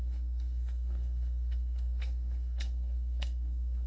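Steady low hum with a few faint, scattered clicks.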